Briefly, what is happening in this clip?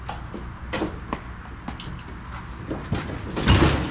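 Clanks and knocks of a heavy 1948 Gilbarco gas pump, about 300 pounds, being wheeled on a hand truck down a trailer's ramps.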